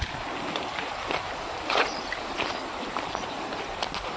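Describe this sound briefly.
Irregular sharp clicks and crunches at close range on grass and river cobbles, from a water buffalo calf cropping grass and from hooves and footsteps on the stones, over light outdoor ambience.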